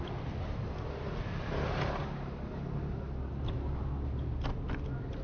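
City street ambience: a steady low rumble of traffic, with a vehicle passing close by about one and a half seconds in, and a few sharp clicks later on.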